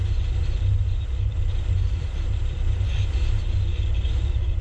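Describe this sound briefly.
A car driving along an open road: a deep, steady rumble of road and wind noise with a faint high whine over it.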